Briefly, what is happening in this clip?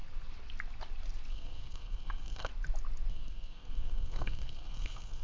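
Hands digging and groping through wet mud and shallow water, with irregular squelches, splats and small splashes over a steady low rumble.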